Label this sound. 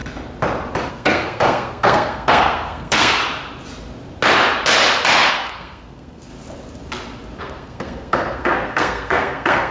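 hammer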